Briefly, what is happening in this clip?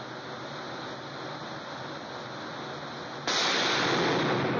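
A steady hiss.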